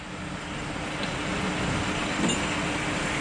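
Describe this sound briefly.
Steady low hum of a vehicle engine idling.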